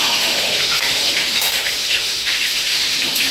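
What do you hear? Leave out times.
Pickled lotus roots and young melon slices being stirred in their brine with a fork and fingers: liquid sloshing and splashing with small clicks. A steady hiss runs underneath.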